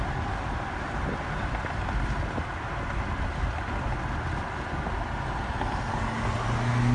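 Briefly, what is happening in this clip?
Road and wind noise inside a car cruising at highway speed.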